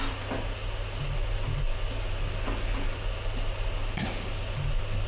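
Computer mouse clicks, about eight scattered short clicks with the loudest about four seconds in, over a steady low electrical hum.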